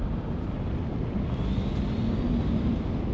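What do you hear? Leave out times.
Pickup truck driving along a rural road, heard from inside the cab: a steady rush of road and wind noise.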